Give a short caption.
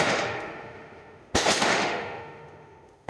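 Phantom Fireworks Raging Rottweiler 16-shot firework cake firing.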